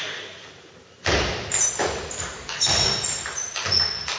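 Table tennis rally: the ball clicking off bats and table about twice a second, beginning with a sharp hit about a second in, each knock echoing in the hall.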